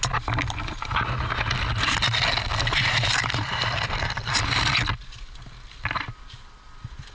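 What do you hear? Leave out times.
Leafy branches scraping and rustling right against a helmet-mounted camera as the climber pushes through dense foliage, with knocks and rubs of hands and body on the rock. The close scraping noise runs dense and loud.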